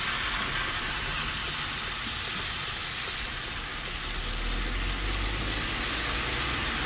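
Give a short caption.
Inside a moving car on a wet road: a steady hiss of tyres on the wet surface over a low road and engine rumble.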